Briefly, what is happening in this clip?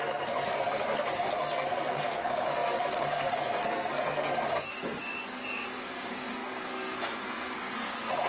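Automatic wire cutting and stripping machine running, its feed rollers and blades cutting thin wire into short stripped pieces in rapid cycles over a steady motor whine.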